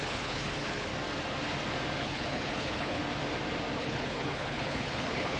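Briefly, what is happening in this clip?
A pilot boat's engines running steadily as it moves along close to a ship's hull, with water rushing and churning between the hulls.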